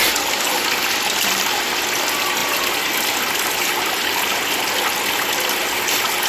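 Steady trickle of water running into an aquaponics fish tank, with a faint tick about a second in.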